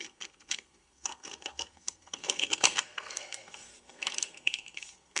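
Plastic LEGO bricks clicking and clattering as a small turret is handled and pressed onto the side of a LEGO base: an irregular run of sharp clicks, busiest in the middle, with one sharp click near the end.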